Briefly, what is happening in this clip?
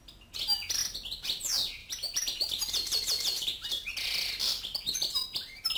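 European goldfinch singing: rapid, liquid twittering and trills in two long bouts.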